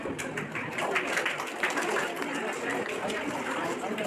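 Indistinct audience chatter, with a quick run of sharp clicks in the first two seconds.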